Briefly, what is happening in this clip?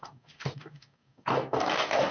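A sealed box of trading cards being cut open and unpacked.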